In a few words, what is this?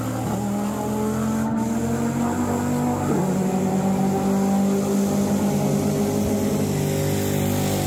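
car engine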